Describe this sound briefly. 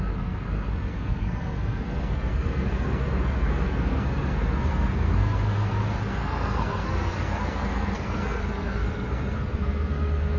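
Steady engine and tyre rumble heard inside a car's cabin while it drives along a busy multi-lane highway, with a low hum that swells now and then.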